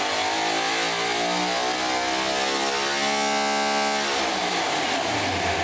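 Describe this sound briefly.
Big-block V8's valvetrain being motored on a Spintron with no combustion, during a valve-spring test.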